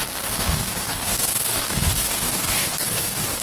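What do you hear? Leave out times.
Steady patter of rain.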